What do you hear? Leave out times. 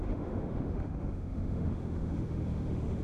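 Kawasaki KFX 700 V-Force quad's V-twin engine, fitted with a Thunder aftermarket exhaust, running steadily while cruising, with wind rushing over the helmet microphone.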